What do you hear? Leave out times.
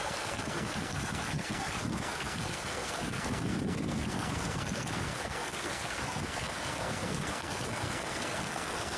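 Boeing 777-300ER's GE90 jet engines at takeoff thrust, heard from a distance as a steady rushing roar with low rumbles that swell and fade.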